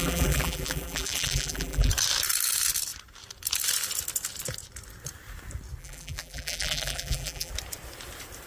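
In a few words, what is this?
cat food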